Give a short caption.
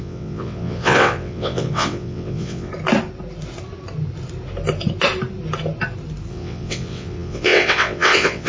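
Irregular metallic clicks and taps of an Allen key working the bolts that fix an office chair's steel tilt-mechanism plate to the seat, as the bolts are tightened.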